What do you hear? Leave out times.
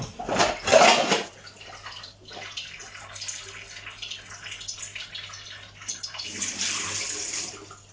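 Tap water running into a kettle as it is filled, with a tone under the rush that rises slowly as the kettle fills.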